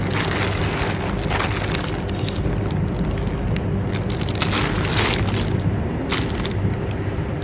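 Plastic packaging crinkling and rustling in several short, irregular bursts as a plastic courier mailer and the clear plastic wrap around a folded garment are handled and opened.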